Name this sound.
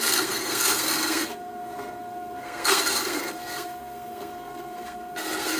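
wood lathe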